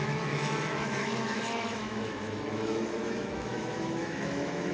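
Several four-cylinder mini stock race car engines running together on the track, their pitch rising and falling as the cars come through the turn.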